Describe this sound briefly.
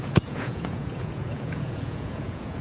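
A football kicked hard with the right foot.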